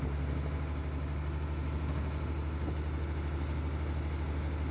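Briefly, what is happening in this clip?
Recovery crane's heavy engine running steadily, a deep unbroken drone, as it hauls an overturned truck upright.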